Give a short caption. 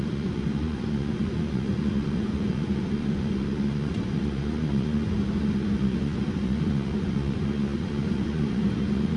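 Steady low cabin rumble of a Boeing 787-8 in its initial climb: the Rolls-Royce Trent 1000 engines at climb thrust and airflow over the fuselage, heard from a window seat over the wing.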